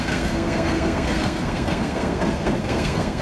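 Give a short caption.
Norfolk Southern mixed freight train's covered hoppers and boxcars rolling past close by, a steady loud rolling noise with the wheels clicking over the rail joints.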